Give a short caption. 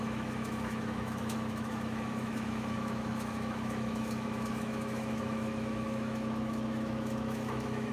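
PP/PE film agglomerator running: a loud, steady machine hum at a constant pitch, with a few faint ticks scattered through it.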